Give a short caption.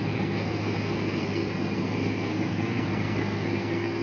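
Steady drone of idling engines on an airport apron, a constant low hum with a few fainter steady tones above it.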